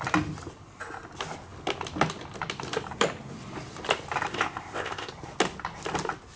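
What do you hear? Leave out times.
Foam wing of an RC model airplane being slid onto its spar and pressed into place on the fuselage: a run of irregular light clicks, taps and rubbing from foam and plastic parts.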